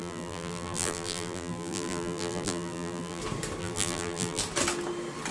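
Electric hand mixer running with its beaters in a glass bowl of cream cheese: a steady motor hum that settles about two seconds in, with scattered clicks and knocks.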